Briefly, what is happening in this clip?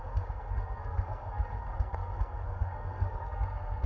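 Riding noise picked up by a handlebar-mounted GoPro Hero 4 on a moving bicycle: a steady low rumble of wind and vibration on the camera, with frequent small clicks and knocks as the mount shakes over the concrete path's joints and bumps.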